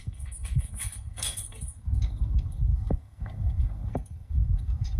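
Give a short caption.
Metal chains, rings and buckles on a mule's leather work harness jingling and clinking as the harness is unbuckled and taken off, with scattered knocks throughout.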